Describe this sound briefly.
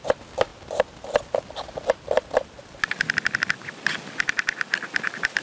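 Chef's knife chopping onion on a plastic cutting board.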